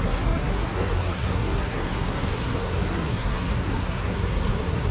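Steady street ambience on a busy city road: an even wash of traffic noise with a low rumble underneath and no single event standing out.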